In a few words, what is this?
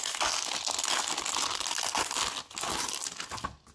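plastic wrap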